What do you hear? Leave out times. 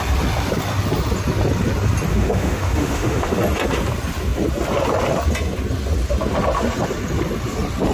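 Heavy diesel earthmoving machinery running steadily.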